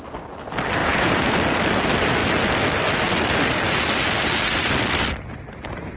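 Rushing hiss of riding down a groomed ski slope: wind on the microphone together with board or ski edges scraping the snow. It swells about half a second in, drops off about five seconds in, and has a brief surge near the end.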